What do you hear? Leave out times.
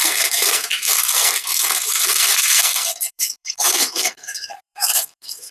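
Small clear plastic bag of Lego pieces being crinkled and torn open by hand, faint.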